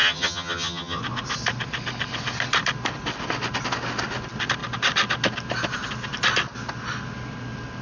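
Argentine black and white tegu's claws clicking and scratching on a hardwood floor as it walks, a quick irregular run of sharp clicks that dies away about seven seconds in.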